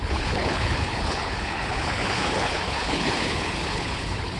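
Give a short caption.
Small waves breaking and washing up a sandy shore.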